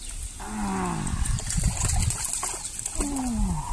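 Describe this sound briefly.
Hooked fish thrashing and splashing at the water's surface.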